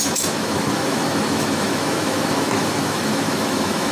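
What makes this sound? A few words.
cordless drill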